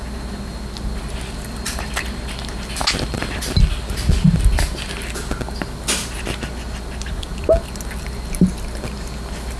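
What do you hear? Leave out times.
Yorkie puppy chewing ground raw meat from a plastic dish right next to the microphone: irregular small clicks and smacks, with louder knocks now and then.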